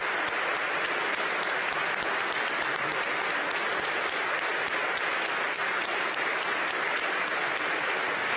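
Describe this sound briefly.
Audience applauding steadily: a dense, even wash of many hands clapping.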